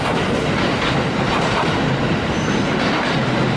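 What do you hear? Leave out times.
Kintetsu 22600-series six-car electric limited-express train accelerating out of the station.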